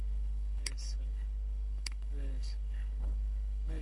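Loud, steady electrical mains hum on the recording, deep and unchanging, with two sharp clicks about a second apart.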